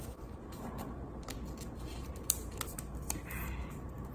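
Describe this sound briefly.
Light rustling and scattered small clicks of a small paper strip being handled in the fingers.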